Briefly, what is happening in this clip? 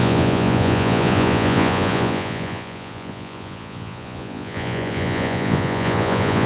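Ocean surf: waves breaking and washing in.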